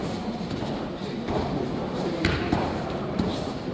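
Judoka going down onto the tatami mat: a sharp thud about two seconds in, followed by a smaller knock, over the murmur of voices in a large hall.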